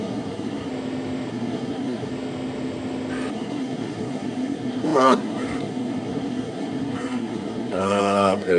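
Steady hum of powered-up computer equipment, an Amiga 500 with its external hard drive spinning, carrying one constant low tone. A brief vocal murmur comes about halfway and a longer hummed note near the end, with a couple of faint clicks between.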